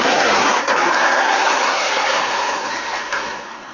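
Skateboard wheels rolling on rough concrete pavement, loud at first, with a change about a second in, then fading away steadily.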